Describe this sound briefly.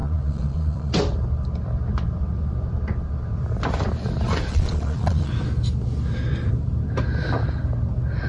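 Handling noise from a camera being moved along bookshelves.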